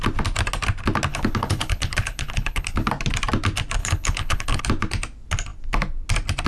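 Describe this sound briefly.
Continuous fast typing on a Matias Dvorak Pro keyboard fitted with Matias Quiet Click tactile switches, Alps-style, whose slider dampeners have been removed.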